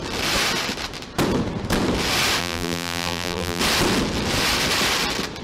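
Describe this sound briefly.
Aerial firework shells bursting in a dense, continuous barrage, starting suddenly and staying loud throughout.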